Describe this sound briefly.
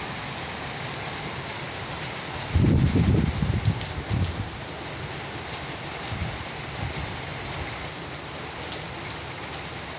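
Heavy rain falling steadily, heard from under a corrugated sheet roof.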